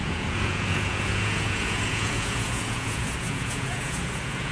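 Steady roadside traffic noise with a low rumble.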